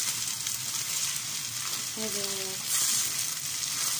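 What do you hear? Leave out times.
Rice with chickpeas and pistachios sizzling in butter in a pan while being stirred with a wooden spoon.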